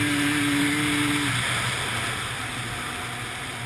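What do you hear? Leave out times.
Motorcycle engine under hard acceleration, its revs climbing and dropping back in steps as it shifts up through the gears in three pulls.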